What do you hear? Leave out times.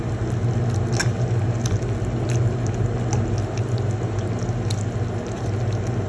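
Thick, creamy sauce bubbling and simmering in a pan, with a steady low hum beneath it. Several sharp clicks are scattered through it, one of them as a spatula goes into the pan.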